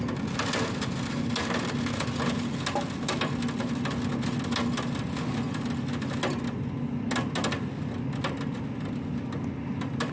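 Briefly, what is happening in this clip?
Scattered sharp ticks of wind-driven rain striking the window glass over a steady low hum.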